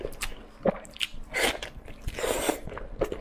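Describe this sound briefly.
Close-miked eating sounds: biting and chewing spicy grilled lamb ribs, with crunchy bites coming at irregular intervals.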